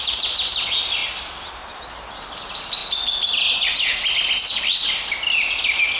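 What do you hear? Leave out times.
A run of separate animal sounds with abrupt cuts between them: high chirping, a drawn-out pitched animal call.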